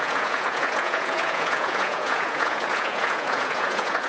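Audience applauding steadily: dense, continuous clapping from many hands.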